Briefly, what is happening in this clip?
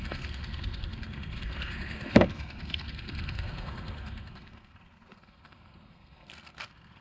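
Low, even rumble of wind buffeting the microphone out on open water, with a few sharp handling knocks.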